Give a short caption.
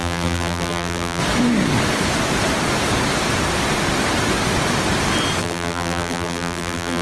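Heavy rain and fast-flowing floodwater running through a street: a steady, dense hiss.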